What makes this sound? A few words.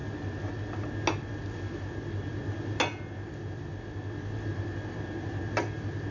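tongs on pan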